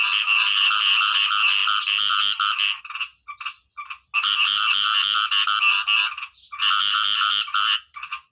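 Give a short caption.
Khiat i-mo frogs (a small Thai frog) calling in long bouts of rapid, evenly pulsed croaks, broken by short pauses.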